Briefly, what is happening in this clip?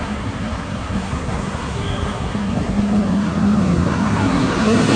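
Road traffic moving through a roundabout: cars and vans passing with a steady rumble of engines and tyres.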